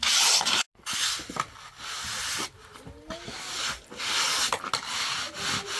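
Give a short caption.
Steel hand trowel scraping and rubbing over wet cement in repeated uneven strokes as the surface is smoothed.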